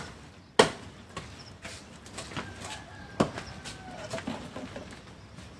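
A few sharp clicks and light knocks as a wood hand saw and a file are handled, the loudest at the very start and about a second in, with faint bird calls in the background.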